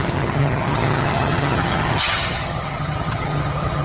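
Heavy vehicles idling and creeping in slow city traffic, engines running low and steady, with one short sharp hiss of an air brake about two seconds in.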